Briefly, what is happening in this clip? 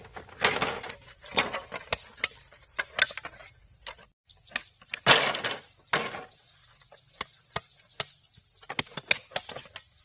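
Irregular knocks, taps and scrapes of hand work on bamboo, with a few longer scraping passes, over a steady high insect drone.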